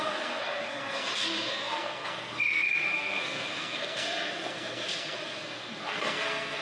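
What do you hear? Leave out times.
Hockey-arena ambience: spectators chattering in a large echoing hall, broken by a few sharp knocks of puck and sticks against the boards.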